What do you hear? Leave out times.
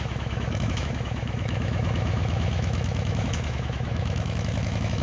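Motorcycle engine running while riding, its pitch rising and falling with the throttle and dipping several times as it slows and picks up again.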